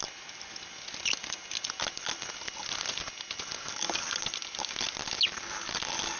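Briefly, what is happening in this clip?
Irregular light metallic clicks, taps and clinks of steel parts being handled and fitted together as a Massey power hammer's stuffing box is reassembled.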